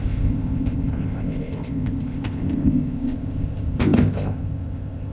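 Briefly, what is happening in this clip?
Schindler lift doors sliding.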